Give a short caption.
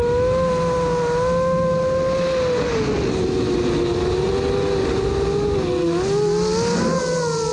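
FPV quadcopter's brushless motors whining as heard from its own onboard camera.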